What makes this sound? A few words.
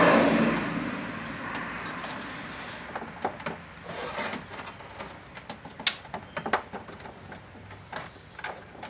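handling noise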